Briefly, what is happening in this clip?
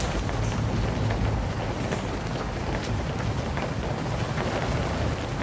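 Steady rain on a corrugated metal shed roof: an even hiss with many faint scattered drop ticks.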